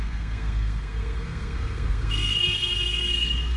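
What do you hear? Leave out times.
Road traffic passing on a street.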